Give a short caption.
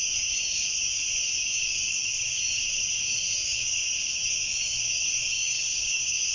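A steady, high-pitched chorus of insects, unchanging throughout, over a low rumble.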